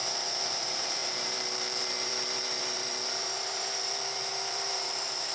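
Power drill boring a 3/4-inch, 18-inch-deep hole into concrete for a tie-down threaded rod, running steadily with a high whine.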